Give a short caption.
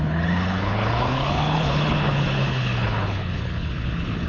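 Honda CB650R's inline-four engine under way at low speed, its revs rising and falling with the throttle.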